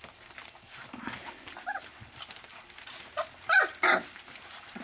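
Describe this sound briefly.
A litter of puppies eating from a stainless-steel feeding trough: a steady patter of small clicks, smacks and ticks from feeding.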